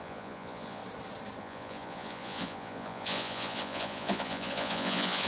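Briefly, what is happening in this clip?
A hen shifting and scratching in the straw of a nest box, a run of dry rustles.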